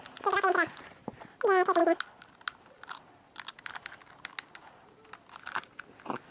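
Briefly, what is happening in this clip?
Phillips screwdriver working screws out of a plastic vacuum cleaner housing: quiet, scattered small clicks and ticks.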